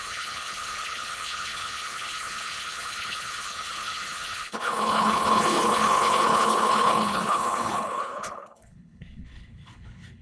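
A spindle sander runs steadily while a guitar headstock is shaped against its drum. About halfway through, a louder drill press takes over, boring the tuner holes in the headstock. Near the end its motor winds down, falling in pitch, and stops.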